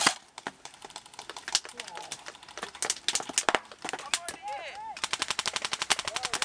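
Airsoft electric rifles firing: a short rapid burst at the start, scattered single shots, then a long rapid full-auto burst from about five and a half seconds in.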